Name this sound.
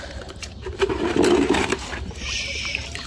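water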